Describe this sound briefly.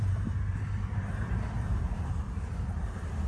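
Road noise inside a moving car's cabin.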